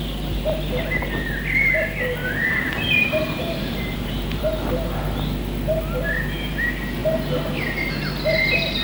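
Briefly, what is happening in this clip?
Outdoor birdsong ambience: several birds chirping high and busily.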